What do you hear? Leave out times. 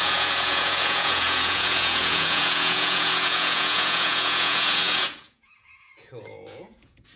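Cordless jigsaw cutting a thin wooden board, running in four separate stretches.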